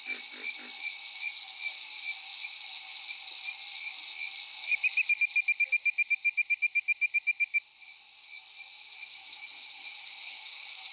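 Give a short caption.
Bird-voiced treefrogs calling.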